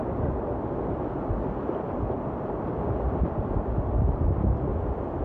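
River rapids rushing, a steady noise of churning whitewater around the raft, with wind buffeting the microphone, strongest about three and a half to four and a half seconds in.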